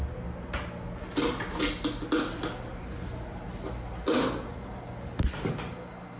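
Cardboard box scraping and bumping on a tiled floor as a cat pushes its head and body into it: a cluster of rustles and scrapes, the loudest about four seconds in, then a sharp knock about a second later.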